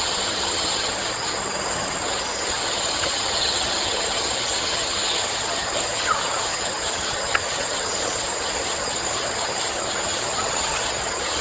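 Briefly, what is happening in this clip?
Tropical forest insects: a steady, high-pitched buzzing chorus.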